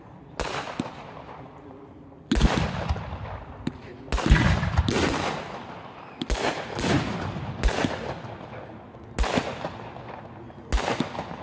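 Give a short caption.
Aerial fireworks shells bursting.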